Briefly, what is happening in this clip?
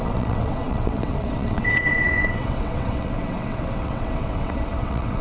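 Inside a new articulated city bus on the move: steady engine and road rumble.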